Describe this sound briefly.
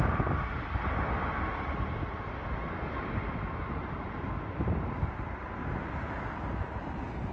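Airbus A350-1000 jet airliner landing, its Rolls-Royce Trent XWB engines giving a steady rushing noise with a high whine that slides slightly lower in pitch.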